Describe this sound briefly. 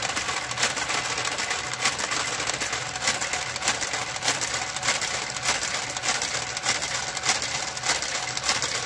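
A Brother motorised garter carriage working its way along a knitting machine's needle bed.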